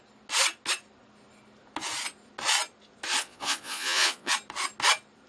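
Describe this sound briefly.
Metal painting knife scraping over wet acrylic paint on a stretched canvas in a run of short, irregular strokes, about fifteen in all.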